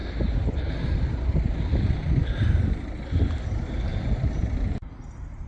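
Wind buffeting the microphone: an uneven low rumble that rises and falls, cutting off suddenly about four and a half seconds in.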